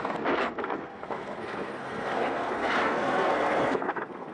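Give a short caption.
Outdoor waterfront noise with wind on the microphone, broken by several cuts.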